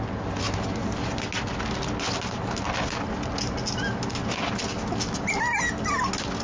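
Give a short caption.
Small puppies playing, giving a few short high-pitched whimpers and squeaks.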